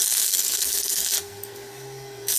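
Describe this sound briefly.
Stick (manual arc) welding.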